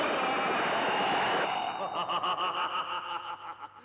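Loud explosion rumble fades out a little under halfway through. A man's villainous cackling laugh follows, in quick, even pulses of about five a second on a steady pitch, and fades toward the end.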